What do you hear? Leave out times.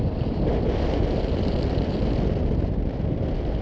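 Loud, steady wind buffeting a GoPro's microphone: the rush of air past the camera during a paraglider flight, a low rumble without breaks.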